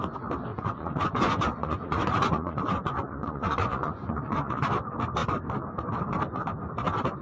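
Road noise of a moving vehicle on a wet road in the rain: a steady rumble and hiss, with many irregular crackles.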